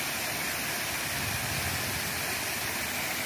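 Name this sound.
river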